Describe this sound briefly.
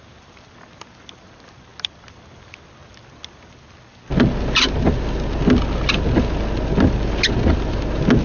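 Raindrops tapping on a car's windshield and roof over the low noise of the car driving on a wet road, heard in several separate takes.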